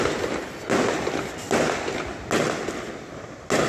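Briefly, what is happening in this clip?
Aerial fireworks bursting in a steady barrage.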